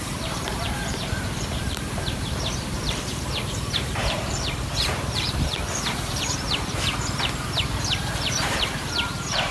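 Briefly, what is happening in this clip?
Birds calling.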